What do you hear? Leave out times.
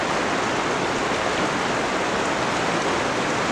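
Steady rush of a shallow stream running over cobbles.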